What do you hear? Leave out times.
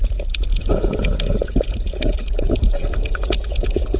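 Bubbling, gurgling water over a steady low rumble.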